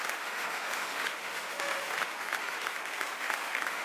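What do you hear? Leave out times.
Audience applauding, a steady dense clapping.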